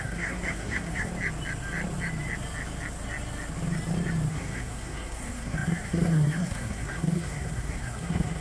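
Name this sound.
motorcycle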